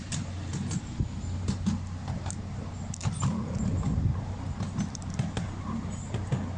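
Miniature railway train running along its track: a steady low rumble with many irregular sharp clicks and rattles from the wheels and carriages.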